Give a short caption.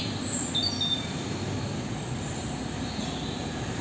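Steady low outdoor background rumble.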